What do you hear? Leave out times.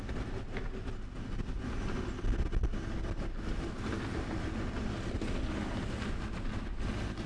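Loud, steady low rumble of a riverboat's engine running while under way.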